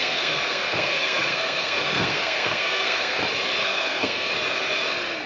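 Electric hand mixer running steadily, its two beaters whipping a thick cream-cheese and whipped-topping cheesecake filling in a plastic bowl, with a few knocks along the way. Near the end the motor briefly slows, its pitch dropping.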